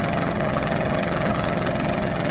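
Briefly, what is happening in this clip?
Small air-cooled single-cylinder petrol engine of a wooden 'robin' river boat running at a steady cruising speed while the boat is underway.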